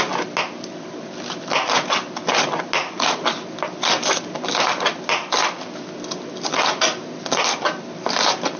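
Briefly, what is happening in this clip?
Kitchen knife chopping a green bell pepper on a plastic cutting board: quick, irregular knocks of the blade striking the board, in runs with short pauses between them.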